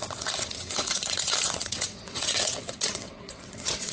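Foil wrapper of a Pokémon TCG Sun & Moon booster pack being torn open and crinkled in the hands, as a quick irregular crackle that is busiest over the first three seconds and dies down near the end.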